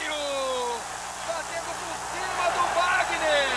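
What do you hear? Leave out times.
Drawn-out goal shouting by a broadcast commentator's voice.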